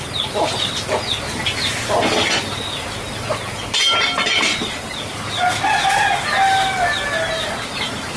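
Chickens clucking and calling, with a loud rough squawk about three and a half seconds in and a long drawn-out rooster crow starting about five and a half seconds in.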